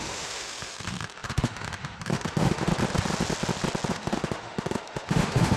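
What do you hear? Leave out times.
Fireworks display.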